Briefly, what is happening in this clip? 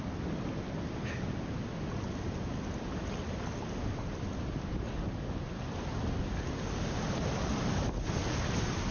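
Whitewater rapids rushing and churning right around a kayak, close to the boat-mounted camera's microphone.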